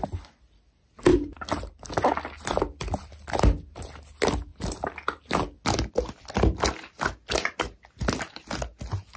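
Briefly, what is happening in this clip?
Thick white slime being squeezed, pinched and pressed by hands, giving rapid sticky clicks and little pops.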